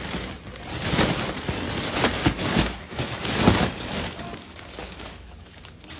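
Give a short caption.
Large foil balloon crinkling and rustling in irregular bursts as a baby grabs, hugs and pushes it.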